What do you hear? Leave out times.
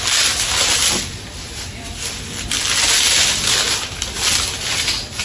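Cotton saree fabric rustling as it is lifted, unfolded and shaken out, in several soft swishes.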